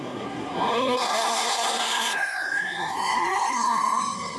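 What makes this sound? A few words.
siren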